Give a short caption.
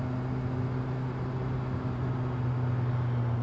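Sport motorcycle engine heard from the rider's helmet camera, over wind noise. It holds steady revs.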